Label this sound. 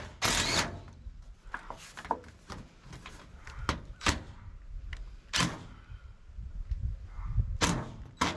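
cordless drill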